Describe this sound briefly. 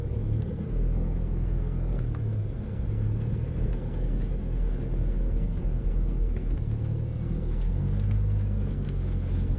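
SUV engine and drivetrain running in a low gear at slow off-road speed, heard from inside the cabin as a steady low rumble whose pitch shifts up and down with the throttle.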